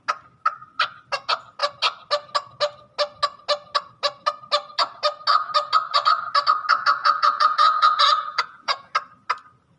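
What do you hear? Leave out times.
Male chukar partridge calling.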